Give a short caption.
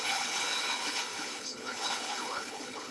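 Unitra ZRK AT9115 receiver playing a distant broadcast station through its speaker: a faint voice under heavy, steady hiss and static. This is reception of a weak far-off (Russian) station, which shows the freshly realigned tuner pulling in distant signals.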